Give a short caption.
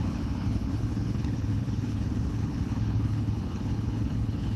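ATV engines running steadily as the quad bikes ride along, a constant low drone.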